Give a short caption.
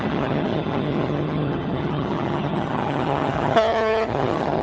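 Heavy trucks driving past with steady engine and tyre noise.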